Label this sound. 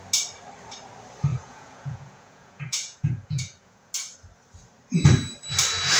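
power drill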